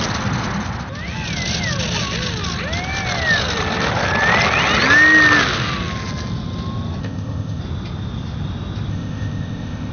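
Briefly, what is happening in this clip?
Steady outdoor background noise.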